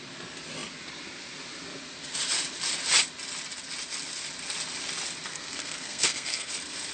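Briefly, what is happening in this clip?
A few short clicks and rattles from small hard objects being handled.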